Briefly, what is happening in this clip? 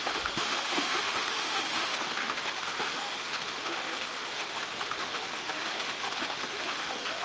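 A mudslide (debris flow) pouring down a rocky gully: a steady rushing of mud and water with scattered small clatters of stones.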